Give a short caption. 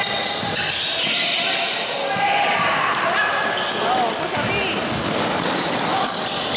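A basketball bouncing on a gym floor during play, among many voices calling and chattering across a large indoor gym hall.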